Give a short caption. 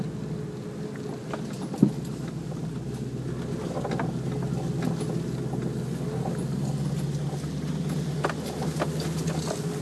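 Four-wheel-drive vehicle's engine running steadily at low speed over a rough off-road track, with knocks and rattles.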